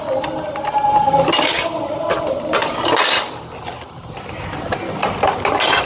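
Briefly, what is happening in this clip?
Clear plastic blister packaging crinkling and rustling as small plastic dollhouse furniture pieces are pulled out of it, with light clicks and taps of the pieces on a glass table.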